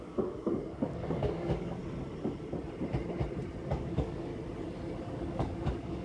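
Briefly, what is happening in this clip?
A passenger train running on the rails, its wheels clicking over rail joints at uneven intervals above a steady rumble and a low hum.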